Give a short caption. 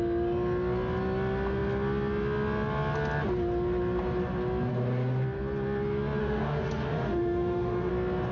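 Porsche 992 GT3 RS's naturally aspirated 4.0-litre flat-six, heard from inside the cabin while driven hard on a circuit. Its note climbs steadily between about six sudden jumps in pitch at quick PDK gear changes.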